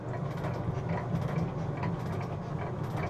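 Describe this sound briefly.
Sheldon metal shaper running a finishing cut with a round-nosed tool bit: a steady low hum from the motor and drive.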